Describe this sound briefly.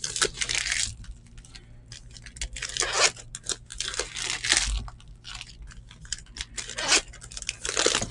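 Baseball card pack wrappers being torn open and crinkled.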